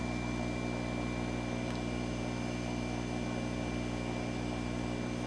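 Steady low electrical hum of running jellyfish-aquarium equipment, with a faint, thin high whine above it.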